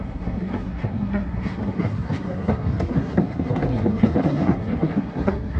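SUV driving close by with a damaged front end, giving a loud, rough clatter of irregular knocks and scraping over a low rumble.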